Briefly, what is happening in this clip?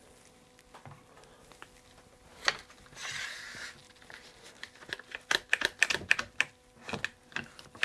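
Irregular clicking and knocking as one-handed trigger bar clamps are set and squeezed tight across a freshly glued chair back.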